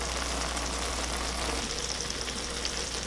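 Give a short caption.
Cheese dakgalbi, spicy stir-fried chicken under melting mozzarella, sizzling steadily in a hot pan, with a fine continuous crackle.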